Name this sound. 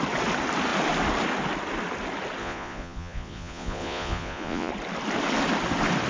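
water rushing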